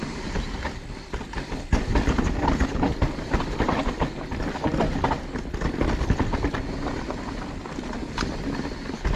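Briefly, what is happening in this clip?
Electric mountain bike riding fast down a rough trail: wind rushing over the chest-mounted camera's microphone over a constant clatter and rattle of the bike and tyres on the bumpy ground.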